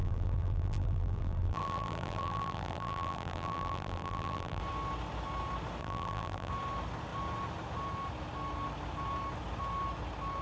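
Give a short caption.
Freightliner Cascadia semi tractor's diesel engine running, heard inside the cab as a heavy low rumble with a few light clicks.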